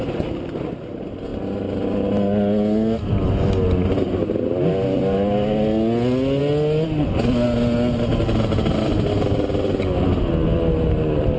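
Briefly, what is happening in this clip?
KTM 200 EXC two-stroke single-cylinder enduro engine being ridden, revving up again and again in rising sweeps that drop back in pitch at each gear change, between stretches of steadier running.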